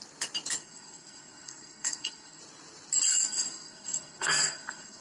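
Kitchen utensils and containers clinking and clattering against a frying pan: a few light clinks, then two louder clatters about three and four and a half seconds in.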